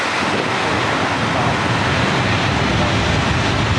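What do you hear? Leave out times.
A steam-hauled train of passenger coaches rolling past as it pulls out of the station, with a steady rumble and the clatter of wheels over rail joints.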